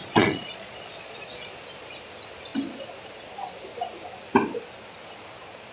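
A few short knocks and thumps, two near the start, one about two and a half seconds in and two close together near the end, over a steady background hiss with a thin high whine.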